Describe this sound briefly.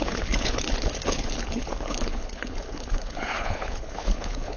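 Mountain bike, a Scott Genius 720 Plus, riding over rough, rocky trail: a constant irregular clatter of tyres on stones and rattling frame parts, over a low rumble of wind on the microphone.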